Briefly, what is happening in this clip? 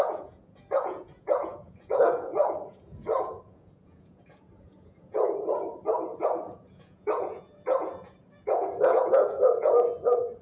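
Shelter dogs barking in the kennel.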